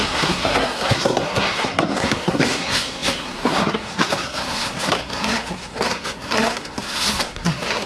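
English bulldog puppy attacking a cardboard shipping box: a rapid, busy run of scratching, scraping and knocking on the cardboard that thins out near the end.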